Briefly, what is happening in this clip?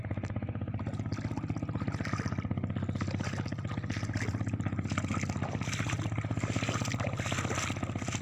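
Footsteps splashing and sloshing through shallow seawater, most busily in the first two-thirds, over a steady low rumble.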